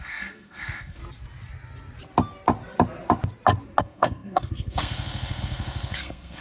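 A bird calls three times. Then a wooden pestle pounds green chilies in a clay mortar, about eight strikes at about three a second. Near the end comes a steady hiss of a flatbread steaming on a hot pan over a wood fire.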